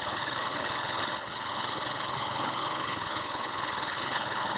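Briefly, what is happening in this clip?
Small motorcycle engine running steadily while the bike rides along in gear, just after a gear change.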